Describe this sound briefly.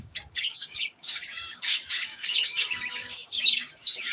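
Mixed aviary flock of budgerigars and zebra finches chattering and calling: many short, high-pitched calls overlapping continuously with no pause.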